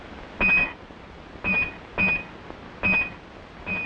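A sledgehammer striking a metal stake to anchor a rocket launcher's trail into the ground: five metal-on-metal blows at uneven intervals, each giving a short, clear ring.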